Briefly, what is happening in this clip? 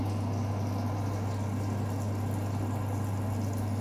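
Electric hair dryer running steadily: a continuous rush of blown air over a low motor hum.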